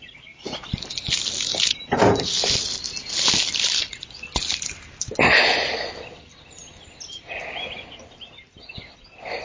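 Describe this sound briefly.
Scattered knocks and clatters from handling while the pork shoulder is loaded into the home-built electric smoker.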